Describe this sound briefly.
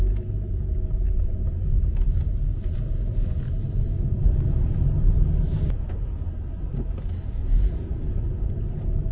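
Car engine and road rumble, heard from inside a moving car.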